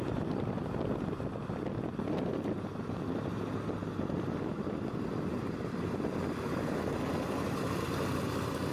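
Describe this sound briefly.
V8 engine of a mid-1960s Chevrolet Corvette Sting Ray convertible running at low speed as the car rolls slowly past: a steady, deep engine rumble.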